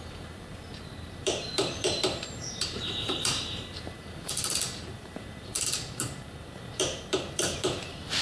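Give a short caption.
Ratcheting torque wrench clicking in short, scattered runs as it tightens the cam journal cap bolts on the first pass to 60 inch-pounds.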